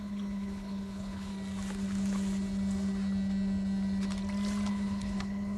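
Electrofishing inverter humming at one steady, unchanging pitch, over a low rumble.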